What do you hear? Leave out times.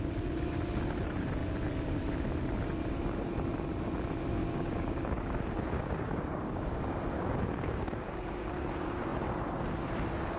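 Six-inch FPV quadcopter's motors and propellers whining in flight, recorded from the onboard camera, the pitch shifting slightly with throttle, over a steady rush of wind and prop wash on the microphone.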